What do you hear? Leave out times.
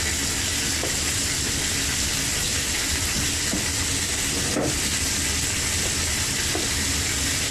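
A serving spoon knocking and scraping against a cooking pot and a ceramic serving dish now and then as thick spinach-and-potato curry is spooned out.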